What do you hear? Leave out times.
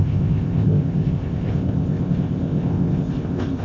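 Train running along the track.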